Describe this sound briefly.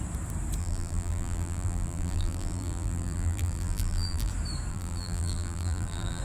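Outdoor ambience of crickets or other insects giving a steady high drone over a low rumble.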